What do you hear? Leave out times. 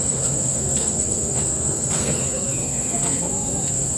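Steady, high-pitched trill of insects, with a few faint clicks now and then.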